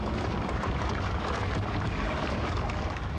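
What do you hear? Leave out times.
Car engine and road noise heard from inside the cabin.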